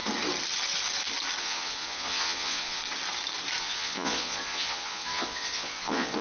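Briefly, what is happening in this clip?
Battered cauliflower pieces deep-frying in hot oil in an aluminium kadai, a steady sizzle, with a slotted spoon stirring and knocking against the pan several times.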